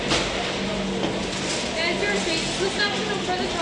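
Background chatter of several voices in a busy fast-food restaurant, over a steady low hum, with a brief click about a third of a second in.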